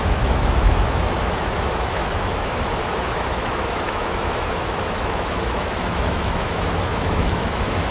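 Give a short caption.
Heavy rain pouring steadily.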